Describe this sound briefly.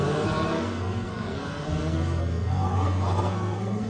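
Several stock cars racing on a dirt oval, their engines revving up and falling back over and over as they accelerate and lift for the turns, many engine notes overlapping.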